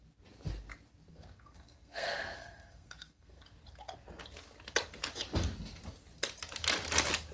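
Scattered taps, clicks and rustles of handling close to a laptop's microphone, coming thicker in the second half, with a brief breathy sound about two and a half seconds in.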